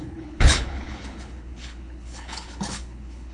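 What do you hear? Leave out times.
Kitchen handling noises.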